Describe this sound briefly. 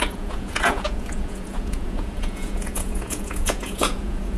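Eating by hand from a steel plate: scattered small clicks and crunches of fingers mixing rice on the plate and of chewing.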